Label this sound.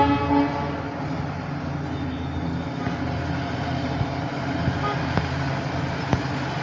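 train whistle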